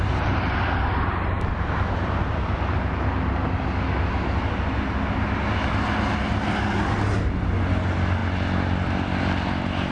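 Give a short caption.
Highway traffic passing below: heavy trucks and cars going by, a steady drone of engines and tyre noise with engine tones rising and falling as vehicles pass.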